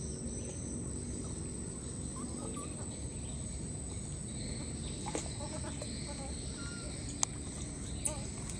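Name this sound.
animal calls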